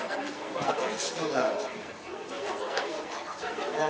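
Chatter of several people talking and calling out at once, the players and onlookers of a small-sided football game, with no single voice standing out.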